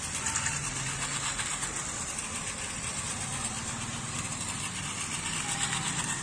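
Battery-powered toy trains running on plastic track: their small electric motors whir and their gears and wheels rattle steadily.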